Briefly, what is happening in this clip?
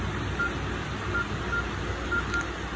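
Nokia 6680 keypad tones: a series of short, same-pitched beeps at irregular intervals as the phone's navigation key and buttons are pressed, with faint key clicks.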